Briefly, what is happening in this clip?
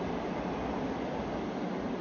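JR West Thunderbird limited express electric train pulling into the platform.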